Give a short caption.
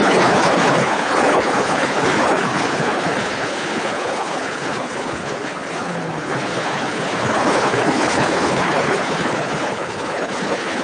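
Wind and sea waves.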